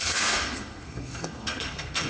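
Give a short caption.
Weight-stack pec deck machine being worked through reps: clicks, clanks and rattles of the stack and its cables and pulleys.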